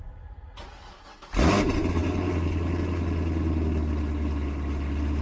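Chevrolet Corvette C6 Z06's 7.0 L LS7 V8, breathing through American Racing headers and a Corsa exhaust, starting up. The starter cranks briefly, the engine catches with a loud flare about one and a half seconds in, then settles into a steady, deep idle.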